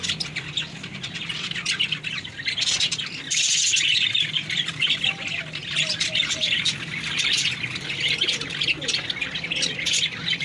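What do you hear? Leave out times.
Many small birds chirping and twittering continuously, with a squawk here and there.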